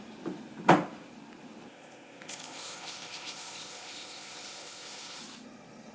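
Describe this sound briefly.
A sharp knock.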